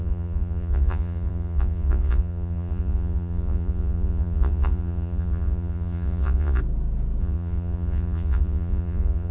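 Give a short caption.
Cabin sound of a Ford Ranger 2.2 four-cylinder turbodiesel pickup driving on a rough dirt road: a steady low rumble from engine and tyres, with many short sharp knocks and rattles from the cabin as it goes over the ruts.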